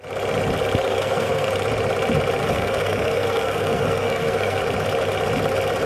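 Prinz Magnon film projector running, its motor and film-transport mechanism giving a steady, fast clatter over a hum. It starts a moment in.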